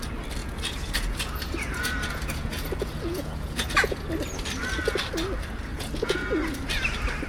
Pigeons, splashing fish and some other park sounds.